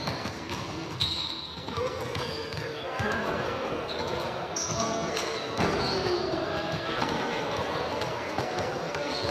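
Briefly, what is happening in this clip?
Echoing sports-hall ambience of background voices.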